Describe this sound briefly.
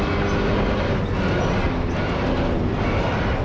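Ship's engines and deck machinery running: a loud, steady low rumble with rattling and clatter over it.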